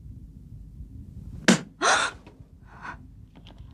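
A person's startled vocal outburst: a sharp gasp just under two seconds in, followed at once by a louder breathy cry, then a softer breath about a second later.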